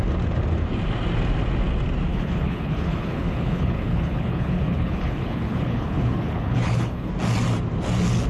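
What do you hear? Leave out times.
Automatic car wash heard from inside a car's cabin: water and soap spraying over the body and glass over a steady low rumble of the wash machinery.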